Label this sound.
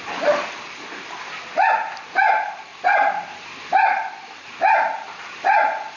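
dog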